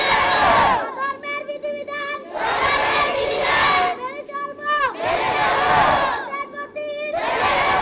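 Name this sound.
children chanting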